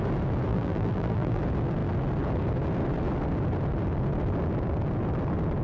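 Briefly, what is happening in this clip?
Space Shuttle Atlantis climbing after liftoff, its solid rocket boosters and three main engines making a steady, deep rumble.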